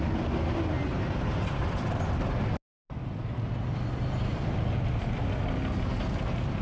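Large tour-bus diesel engines running as the buses drive across a railway level crossing, with road traffic noise around them. The sound cuts out completely for a moment about three seconds in, then a second bus's low engine rumble carries on.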